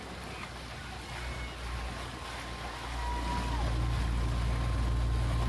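Wind on the microphone and water rushing past a boat, over a low steady engine hum that grows louder about two and a half seconds in.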